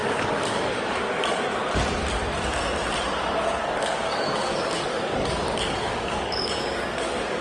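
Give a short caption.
Table tennis balls clicking off bats and tables, several rallies at once: irregular sharp taps over a steady murmur of hall noise.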